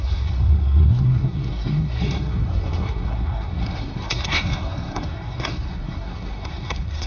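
A motor vehicle engine running, rising in pitch about half a second in and then holding steady. Scattered sharp clicks and rustles of old roofing scraps being picked up.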